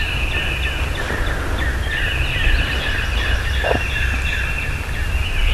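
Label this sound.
turkey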